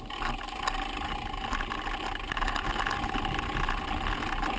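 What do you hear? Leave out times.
Mountain bike riding over a rough dirt and gravel forest road, heard from a camera mounted on the bike: a steady rolling rumble and rattle with frequent sharp knocks from bumps.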